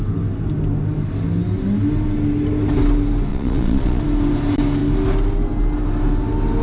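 CAT loader's diesel engine running under load, a deep steady rumble with its pitch shifting up and down as it works; the low rumble grows heavier about two and a half seconds in.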